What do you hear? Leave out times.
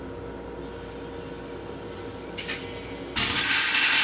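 Railcar toilet flushing: over a steady background hum, a few short hisses.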